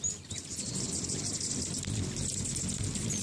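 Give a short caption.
Hummingbirds' wings whirring and fluttering as several birds fly around nectar feeders, with faint high chirping and a few sharp ticks.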